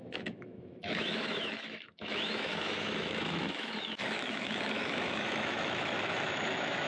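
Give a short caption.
Corded electric jigsaw cutting a round hole through a plywood panel. It runs in long loud stretches, stopping and starting again a couple of times.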